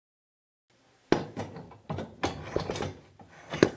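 Silence for about a second, then a run of knocks and clatter as a cart wheel's hub is slid onto a metal axle, with a sharp knock at the start and another loud one near the end.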